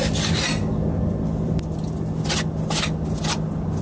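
Kitchen knife slicing through boiled chicken breast on a wooden cutting board: a few short cutting strokes near the start and three more spaced about half a second apart from about two and a half seconds in, over a steady low hum.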